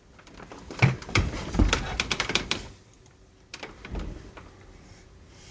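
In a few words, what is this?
clicks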